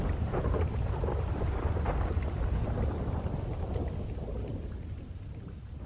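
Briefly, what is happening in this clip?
A long roll of thunder over rain.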